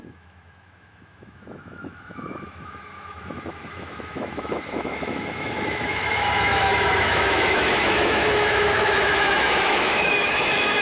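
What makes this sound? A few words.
freight train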